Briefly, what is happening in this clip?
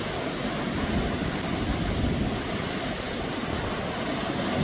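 Heavy typhoon swell breaking and washing over coastal rocks: a continuous rushing wash of surf that grows steadily louder.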